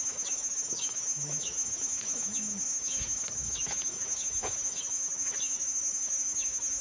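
Steady high-pitched insect drone, with short chirps every half second or so.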